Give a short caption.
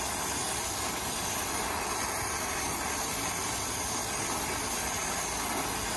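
Brazing torch running with a steady hiss as its flame heats the copper line joints on a new heat pump reversing valve.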